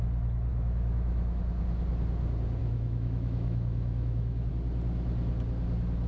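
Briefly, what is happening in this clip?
Diesel engine of a spits, a small Dutch inland cargo barge, running steadily under way: an even, low drone that holds the same pitch and level throughout.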